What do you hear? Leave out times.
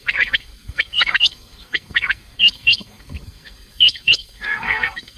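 Quail calling: a loud, dense string of short chirping notes repeated rapidly with only brief pauses, a call recording of the kind played to draw quail in for a morning hunt.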